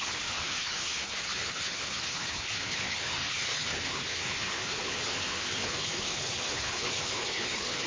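Battery-powered plastic toy trains, a Thomas the Tank Engine among them, running on plastic track: a steady hissing whir of their small motors and wheels.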